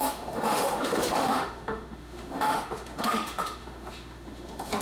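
A dog cage rattling and clattering as a toddler climbs onto it, in four short bursts over the first three and a half seconds.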